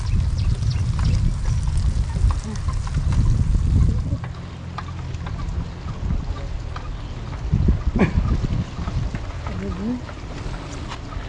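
Wind rumbling on the microphone of a camera carried on a moving bicycle, with the hiss of tyres on a wet road; the wind drops about three and a half seconds in. A few short vocal sounds come near the end.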